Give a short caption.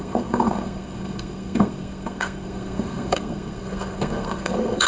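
Scattered clinks and knocks of a glass jar and a plate being handled on a wooden table during sandwich-making.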